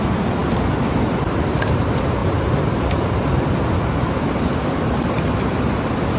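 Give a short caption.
Scattered, irregular sharp metallic clicks and clinks of tools and bolts as the front gear plate is unbolted and worked off a Caterpillar 3406E diesel engine block, over a steady low hiss.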